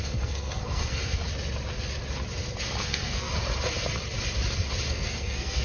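Steady low rumble inside a car's cabin, with a faint even hiss of rain on the car and a few light ticks.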